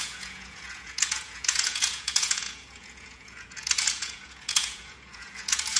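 Marbles clicking and rattling down a plastic marble run, in irregular bursts of clatter with short pauses between.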